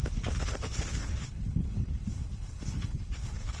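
A sledge sliding fast over packed snow: a rough, uneven rumble with irregular crunching knocks as it runs over bumps, and a deep buffeting on the microphone.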